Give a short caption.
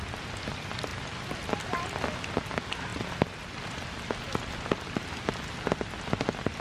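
Steady rain falling, with many sharp ticks of single drops.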